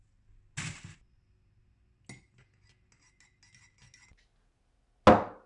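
A teaspoon stirring tea in a ceramic mug: a short scraping rush about half a second in, then a run of quick ringing clinks against the mug's sides, and one loud sharp knock near the end.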